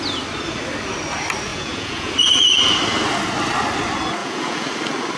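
Steady outdoor background noise, with a single sharp click about a second in and then a short, loud, high-pitched squeal about two seconds in.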